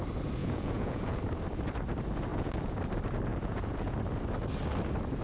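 Steady rush of wind on the microphone of a moving Yamaha Tracer 7 motorcycle, loud enough to cover the engine.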